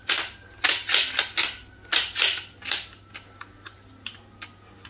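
Christensen Arms Ranger .22 LR bolt action worked by hand: a quick run of sharp metallic clicks and clacks over about three seconds, then a few faint ticks, as the freshly reassembled bolt is cycled to check that it works.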